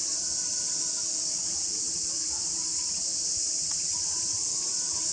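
Steady, high-pitched insect chorus that never breaks, with a faint low steady hum beneath it.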